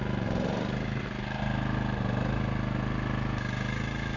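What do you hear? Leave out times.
Small gasoline engine of a portable generator running steadily at an even pitch.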